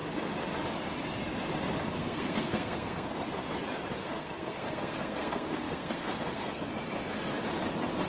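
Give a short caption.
Freight train of covered hopper cars rolling past at close range: a steady rumble and clatter of steel wheels over the rails, with faint wheel squeals now and then.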